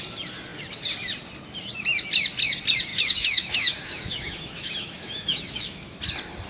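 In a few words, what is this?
bird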